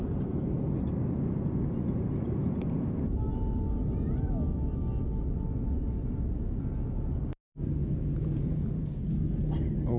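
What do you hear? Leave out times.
Steady airliner cabin noise from a window seat beside the wing: jet engines and air rushing past the fuselage, a deep, even rumble during the descent.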